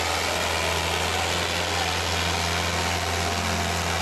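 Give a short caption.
Diesel tractor engines running steadily, a loud, even low drone with no change in pitch.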